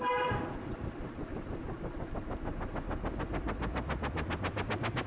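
Battery-powered toy rescue helicopter running, its rotor spinning with a fast, even chopping rattle of about ten beats a second. Near the end a low hum starts to rise in pitch.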